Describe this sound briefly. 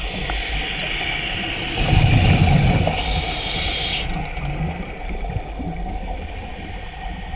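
Scuba regulator breathing underwater.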